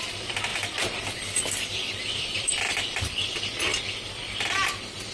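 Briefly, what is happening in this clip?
Scattered light clicks and knocks of metal parts and hand tools being handled on a Yamaha 15 hp outboard's lower unit (gearbox) during assembly.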